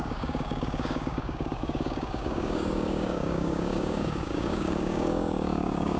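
Honda dirt bike's single-cylinder four-stroke engine running at low revs with a rapid, even pulse, then about two and a half seconds in opening up and running at steadier, higher revs as the bike rides off along the trail.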